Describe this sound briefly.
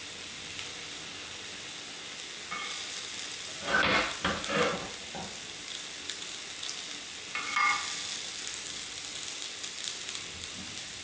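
Rolled egg for dashimaki tamago sizzling steadily in a square tamagoyaki pan over a gas burner, with a few sharp knocks as the pan and chopsticks are handled.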